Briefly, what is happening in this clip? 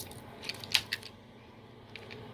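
Clear plastic wrapping around a hard plastic hooded hair dryer being handled, crinkling softly, with a few sharp clicks and taps against the plastic.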